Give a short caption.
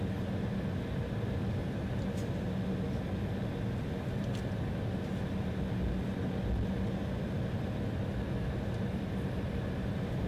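Cabin noise of an Embraer 170 taxiing, its GE CF34 turbofan engines running steadily at taxi power with a constant low hum, heard from inside the cabin over the wing.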